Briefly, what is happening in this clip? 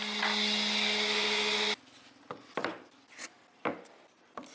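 Electric power tool working wood: a steady motor hum under a loud, rasping cut or sanding noise.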